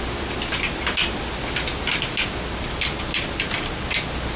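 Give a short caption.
Irregular light clicks and taps of hard plastic toy parts being turned and fitted in the hands.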